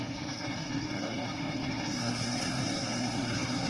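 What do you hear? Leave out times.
Landini tractor's diesel engine running steadily under load as it tills a field, growing gradually louder as it comes closer.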